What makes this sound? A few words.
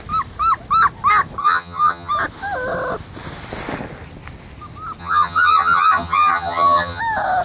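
puppy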